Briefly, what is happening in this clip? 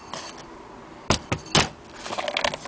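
Plastic bag crinkling and irregular clicks and knocks as a Willcox & Gibbs cast-iron hand crank on its wooden base is unwrapped and handled.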